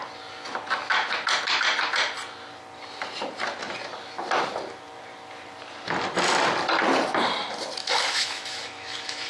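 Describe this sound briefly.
Hands rubbing and scraping at a wooden frame and a fiberglass mold in bursts of quick scratchy strokes, with pauses between them.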